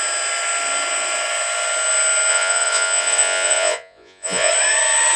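Small electric hydraulic gear pump of an RC dump truck's DPS dump box running with a steady whine. It stops for about half a second some three and a half seconds in, then starts again with its pitch rising slightly.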